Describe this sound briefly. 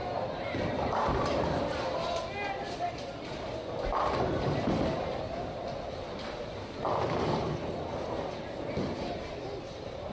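Bowling alley din: bowling balls rumbling down the lanes and pins crashing.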